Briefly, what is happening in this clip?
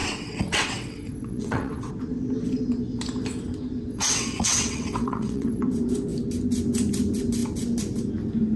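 Small parts of a disassembled Timemore Chestnut C3 ESP hand coffee grinder clicking and tapping as they are handled and set down, in scattered runs of sharp clicks.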